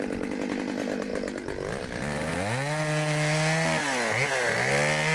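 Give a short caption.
Stihl two-stroke chainsaw being revved up and down several times, its note rising and falling.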